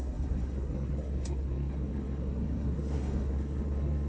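Steady low hum of a car's idling engine heard inside the cabin, with a single sharp click about one and a half seconds in.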